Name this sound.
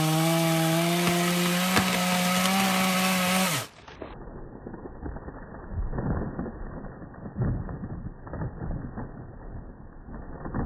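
chainsaw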